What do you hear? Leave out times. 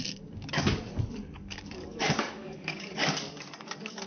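Sharp clicks and knocks of an airsoft rifle being handled on a padded shooting counter, its magazine pulled out and set down, with low voices around.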